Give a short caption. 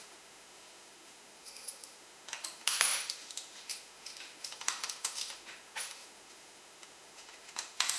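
Small metal screws and screwdrivers clicking and clinking against a Sony Vaio laptop's case and a tiled tabletop as screws are backed out of the laptop's underside and set down, in scattered clusters of clicks, some with a short high metallic ring.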